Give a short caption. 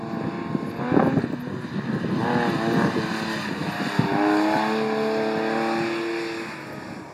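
1982 Porsche 911 SC's air-cooled flat-six engine revving up and down as the car circles a skidpad, the pitch rising and falling again and again as the throttle is worked to control oversteer. Short sharp clicks sound here and there over the engine.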